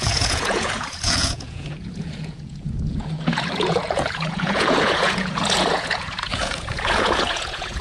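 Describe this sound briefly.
Boots wading through shallow water.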